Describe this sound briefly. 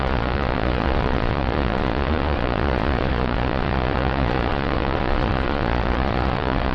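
Waterfall in heavy flow, a large volume of muddy water pouring over rock and crashing below, making a loud, steady rushing sound.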